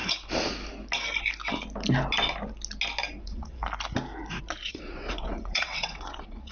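Knife and fork scraping and clinking on a ceramic plate as a portion of lasagna is cut, in irregular short clicks and scrapes.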